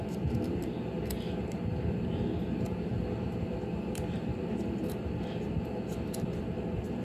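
A small pair of scissors trimming patterned paper along the edge of a wooden clothespin, in a run of small, irregular snips.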